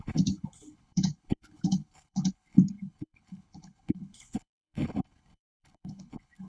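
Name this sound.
computer keyboard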